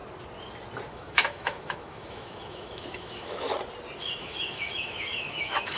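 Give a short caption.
Scattered sharp clicks and knocks of small metal parts and G-clamps being handled on a workbench. A high chirping trill comes in the background several times.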